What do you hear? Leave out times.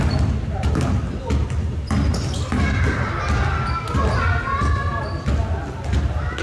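A basketball bouncing again and again on an indoor gym court during a pickup game, with players' voices calling out throughout. The sounds carry in a large hall.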